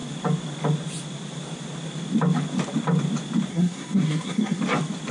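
Irregular knocks and clunks, bunched between about two and four and a half seconds in, as a longtail mud motor's drive shaft is twisted and pulled out of its PTO housing.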